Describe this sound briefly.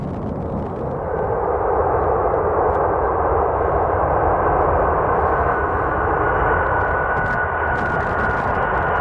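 Four Rolls-Royce RB211-524D turbofans of a Boeing 747-200 freighter running on the runway.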